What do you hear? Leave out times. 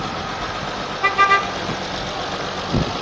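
Belarus 1221 tractor's six-cylinder diesel engine running steadily and slowly getting louder.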